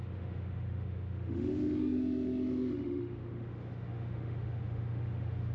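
Train whistle sounding one chord-like blast of nearly two seconds, starting about one and a half seconds in, most likely the steam whistle of Union Pacific Big Boy 4014. It sounds over the steady low hum of the train's cars rolling slowly past.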